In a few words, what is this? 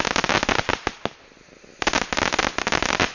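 firework fountain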